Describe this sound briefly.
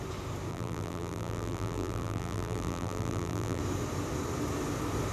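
Commuter train approaching and pulling into the station, its low rumble growing steadily louder.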